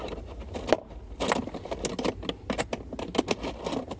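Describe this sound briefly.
Irregular clicking, clinking and scraping of small metal fasteners and tools being handled by hand while a power cable is fastened to a terminal.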